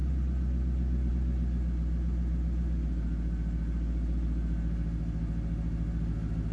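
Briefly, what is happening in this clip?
Ford Mustang engine cold-started: a few key clicks.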